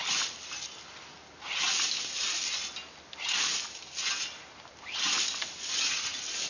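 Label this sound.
scythe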